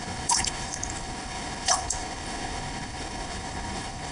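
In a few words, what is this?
water drops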